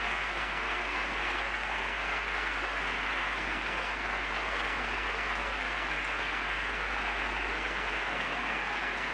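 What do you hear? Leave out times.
Concert-hall audience applauding steadily.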